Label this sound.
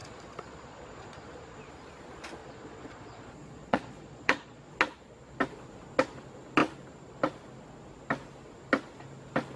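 chopping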